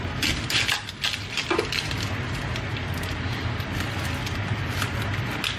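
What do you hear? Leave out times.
Kitchen knife cutting through an onion and tapping on a chopping board: scattered sharp clicks and taps.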